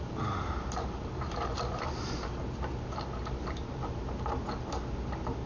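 Plastic parts of a Transformers Leadfoot action figure clicking and rattling as they are moved and set in place by hand: irregular sharp clicks, a dozen or so, a few louder ones standing out.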